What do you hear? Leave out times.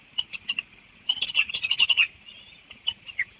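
Bald eagles at the nest calling in short bursts of high, rapid chittering notes, about five bursts.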